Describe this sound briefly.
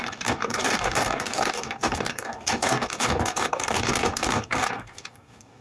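Plastic packaging of spring roll pastry sheets crinkling and crackling as it is handled and cut open with kitchen scissors.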